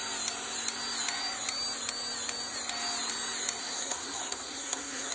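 Milwaukee M18 cordless grease gun running steadily, its motor pumping grease into a concrete pump's manual grease port.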